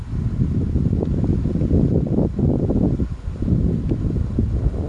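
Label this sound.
wind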